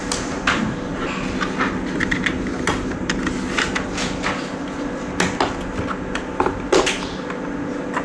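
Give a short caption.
Scattered small plastic clicks and knocks from handling a toy RC car and its pistol-grip transmitter on a desk, over a steady faint hum.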